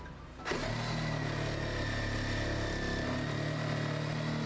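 Handheld power tool starts abruptly under a second in and runs steadily at one even pitch, cutting into old wooden wall boards to enlarge a small hole for an outlet box.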